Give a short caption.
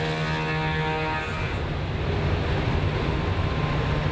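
CNC machine's spindle spinning a bulbous 'pineapple' cutter and machining the back of a willow cricket bat, a steady whine over the noise of the cut.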